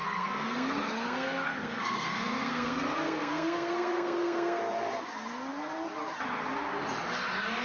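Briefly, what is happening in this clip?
Drift cars' engines revving hard, pitch swinging up and down with the throttle, over a steady squeal of sliding tyres. The sound jumps abruptly at several edits between clips.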